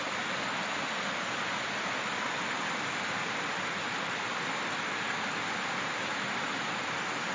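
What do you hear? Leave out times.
Small waterfall and cascades on a rocky stream, water rushing steadily over the boulders in a loud, even wash of sound.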